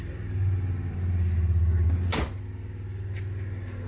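The door of a Yamaha Wolverine RMAX4 side-by-side is shut once, about two and a half seconds in, with a single sharp clunk as it latches. A low, steady engine idle runs underneath.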